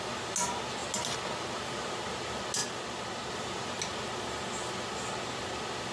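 Metal spoon clinking and scraping against a stone-coated wok while stirring tomatoes and onions. There are six sharp clinks, the loudest about half a second in, over a steady background hiss.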